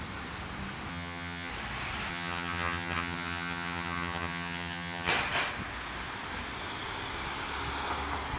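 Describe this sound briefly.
Street traffic on wet asphalt.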